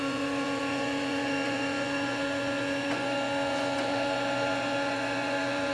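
Small electric motor of an automatic chicken coop door running steadily as it winds the sliding door up to open it: an even, pitched motor hum.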